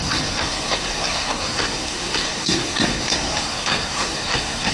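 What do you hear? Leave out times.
Karasev (gram-flour dough strands) deep-frying in hot oil in an iron kadai.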